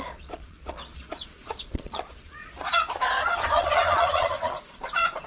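A chick peeping in short, high, falling chirps among clucking chickens, with a louder stretch of chicken calls in the second half and a sharp knock near the end.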